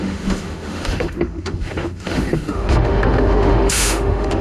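Clicks and knocks from a streamliner's cockpit as the stopped car's canopy is unlatched and lifted open, with a loud knock about three seconds in and a short hiss about a second later.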